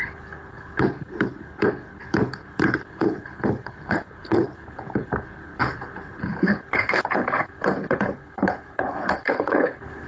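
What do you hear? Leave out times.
Hard makeup packaging and the drawers of a makeup trunk clacking and knocking as they are handled.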